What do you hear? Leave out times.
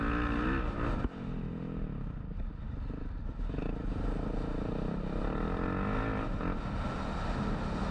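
Motocross bike engines running hard, pitch rising and falling repeatedly as the throttle opens and gears change, over a steady low rumble.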